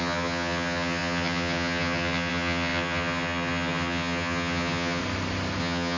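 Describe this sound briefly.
Rubblemaster RM MXJ1100 mobile jaw crusher running and crushing rock: a loud, steady machine drone with a constant low hum under a dense rattling noise of material going through the crusher and along the conveyor.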